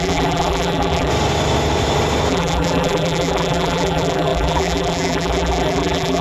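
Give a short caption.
Belt-driven electric flour mill (chakki) running and grinding grain, a steady loud hum and whirr with a grinding rush.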